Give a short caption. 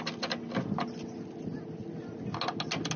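Metal clinks and rattles of a small bracket and bolt being handled and fitted by hand against a truck's frame rail, in a few clusters, over a steady low hum.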